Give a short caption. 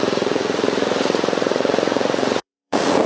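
Storm-driven surf and wind rushing on the microphone.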